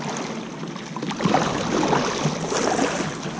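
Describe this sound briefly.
Water splashing and churning against the hull of a plastic sit-on-top kayak, with many short clicks and slaps.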